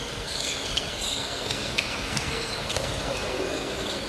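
A handball bouncing and being caught, with short sharp knocks, and sports shoes squeaking on the wooden floor of a large, echoing sports hall.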